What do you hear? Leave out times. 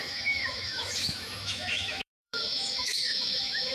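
Many birds chirping and calling together in a twilight chorus of short chirps and trills, over a steady high-pitched background hum.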